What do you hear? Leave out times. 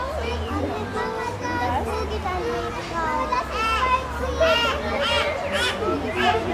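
Many children's voices chattering and calling out at once, some high and excited, over a low steady rumble.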